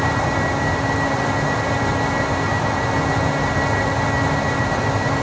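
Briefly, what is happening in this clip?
Paint spray booth's ventilation fans running: a steady rush of air with a constant hum and a thin high whine.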